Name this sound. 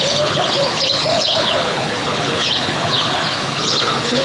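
bird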